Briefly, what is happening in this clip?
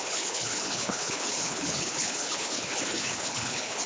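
Heavy rain pouring down steadily onto a paved street.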